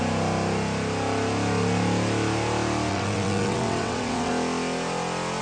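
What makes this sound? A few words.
V8 engine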